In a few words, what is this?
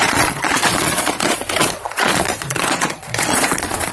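plastic packaging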